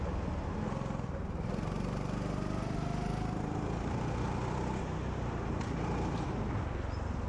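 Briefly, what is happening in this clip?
Go-kart engine running hard, heard from the kart itself, its pitch rising again and again as it accelerates out of the corners, over a heavy rumble of vibration on the kart-mounted microphone.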